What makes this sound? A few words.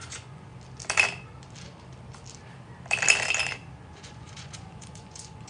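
craft gems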